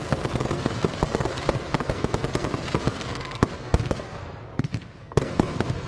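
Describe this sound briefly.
Aerial fireworks in a continuous finale barrage: rapid bangs overlapping with crackling.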